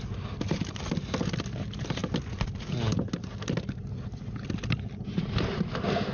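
Live fish flapping and slapping against a wet fibreglass boat deck and a woven plastic basket as they are handled, a run of irregular wet knocks and slaps over a steady low hum.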